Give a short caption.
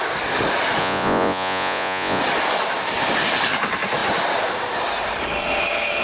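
Freight and passenger trains passing at speed: a continuous rumble and clatter of wheels on the rails, with high squealing tones from the wheels that come and go.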